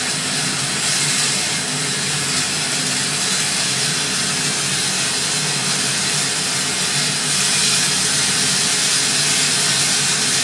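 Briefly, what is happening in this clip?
Steady hiss of a glassblower's bench torch flame heating glass tubing.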